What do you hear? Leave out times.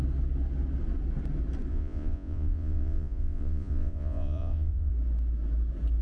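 Steady low rumble of a car driving, its engine and tyre noise heard from inside the cabin, with voices talking now and then.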